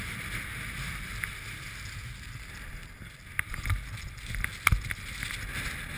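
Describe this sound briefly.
Gusting wind on the microphone over the steady hiss of a snowboard sliding on packed snow while being towed up a T-bar lift.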